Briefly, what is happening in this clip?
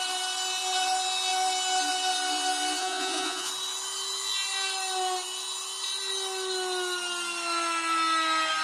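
Dremel rotary tool with a Kutzall original coarse-grit burr carving a spiral twist into cherry wood: a high motor whine.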